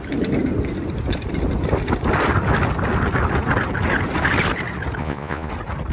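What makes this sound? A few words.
storm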